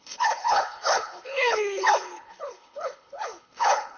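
A dog barking and yelping in a quick run of short calls, with one longer falling whine about halfway through.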